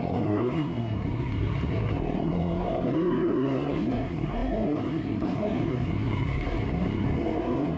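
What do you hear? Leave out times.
Dirt bike engine heard close up from on board while being ridden, its note rising and falling again and again as the rider works the throttle.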